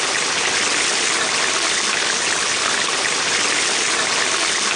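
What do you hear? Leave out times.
Ridge gourd and carp fish curry boiling in an open aluminium wok, a dense bubbling and spitting hiss.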